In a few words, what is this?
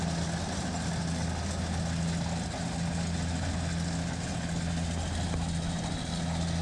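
combine harvester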